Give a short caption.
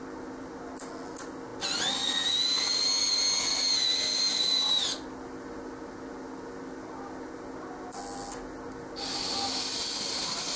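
Z scale model locomotive motors whining high-pitched as the locos run along the track.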